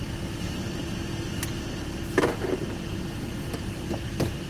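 Steady low rumble and hum of a stationary vehicle with its engine or fan running, heard from inside the cab. Faint ticks come here and there, with a short, louder knock about halfway through.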